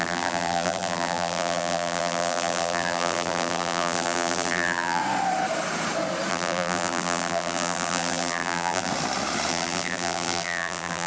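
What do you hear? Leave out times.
Off-road vehicle engines running and revving, their pitch sliding down and up several times over a steady running noise.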